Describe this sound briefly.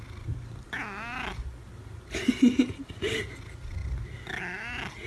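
Domestic cat purring with a low rumble, giving three short wavering meows.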